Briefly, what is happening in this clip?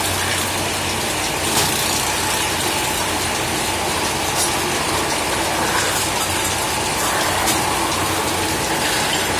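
Belt-driven metal-spinning lathe running, with a hand tool pressed against a spinning aluminium disc as it is formed into a cooking pot. The sound is a loud, steady mechanical noise with short clicks scattered through it.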